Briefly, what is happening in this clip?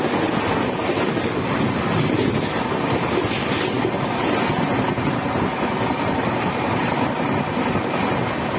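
Express passenger train running at speed, heard from an open coach doorway: a steady rumble of wheels on the rails with wind rushing past the door.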